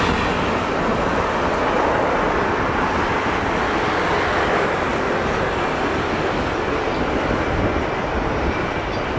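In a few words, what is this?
jet engine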